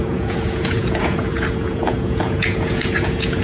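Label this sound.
monkey chewing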